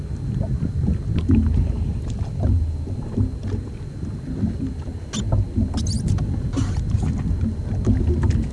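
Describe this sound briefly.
Uneven low rumble of wind and water against a jet ski on open sea, swelling and fading.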